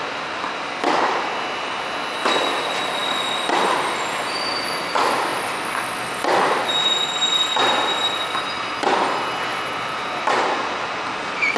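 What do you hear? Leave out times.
Tennis rally on a clay court.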